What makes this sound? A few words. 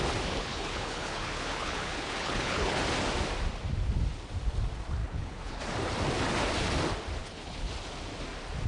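sea waves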